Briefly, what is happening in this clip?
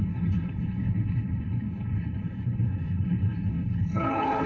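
Diesel switcher locomotives running past with a steady low engine rumble.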